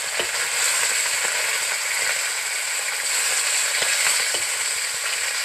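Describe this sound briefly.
Salted, turmeric-coloured pieces of rohu fish frying in hot oil in a metal karahi, with a steady sizzle. A metal spatula turning the pieces gives a few sharp clicks and scrapes against the pan.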